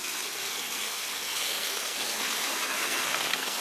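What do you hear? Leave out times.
Battery-powered Tomy Plarail 103 Series toy train running on plastic track: its small motor and gearbox whir with a rattling, clicking gear noise that grows louder and softer over the stretch.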